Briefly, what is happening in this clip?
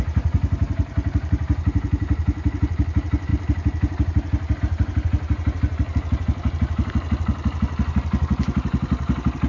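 2015 Honda Grom's 125 cc air-cooled single-cylinder engine idling through an aftermarket exhaust: a steady, even run of exhaust pulses that holds its speed throughout.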